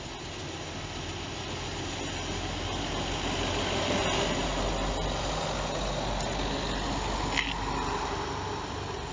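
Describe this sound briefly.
Trains passing through stations, in three clips. First a Renfe passenger train runs in along the platform with steady rolling and engine noise, cut off suddenly.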